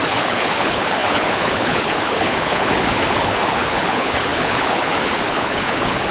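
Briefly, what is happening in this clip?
Swollen river in flood: fast brown floodwater rushing and churning in a steady, loud rush.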